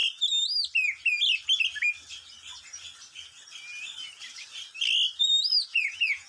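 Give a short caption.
Caged Oriental magpie-robin singing.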